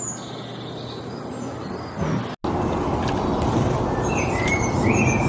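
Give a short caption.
Small songbirds chirping and calling in many short, high notes and brief trills.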